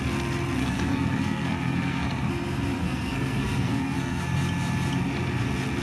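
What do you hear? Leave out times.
Delta 3D printer printing, its stepper motors whining in short tones of shifting pitch that come and go as the effector moves, over a steady fan hum. The motors are driven by an Arduino Due on a hacked RAMPS 1.4 board, and the printer runs quietly.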